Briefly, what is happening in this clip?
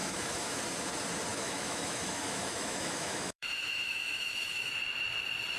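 Jet engine noise running steadily, a dense rush with several steady high whines.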